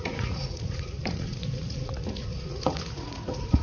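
Chopped almonds and cashews frying gently in ghee in a kadai: a faint sizzle, with a few light taps and scrapes of a wooden spatula stirring the nuts.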